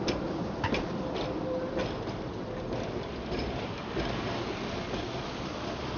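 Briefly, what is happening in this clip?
A Tatra T4SU tram running past on its rails: a rolling rumble that builds as it comes close and eases as it pulls away.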